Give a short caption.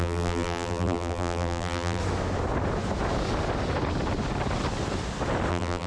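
Boat engine running steadily as a low hum under heavy wind buffeting on the microphone and the rush of sea water past the hull.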